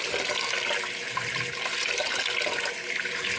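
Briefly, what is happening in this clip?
Tap water running steadily into a steel pot of rice in a sink, rinsing the rice.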